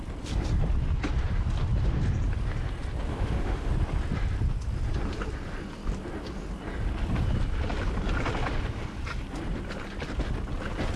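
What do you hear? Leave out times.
Mountain bike ridden fast on a dirt flow trail: heavy wind rumble on the microphone, with tyre noise and the bike's rattles and knocks over bumps.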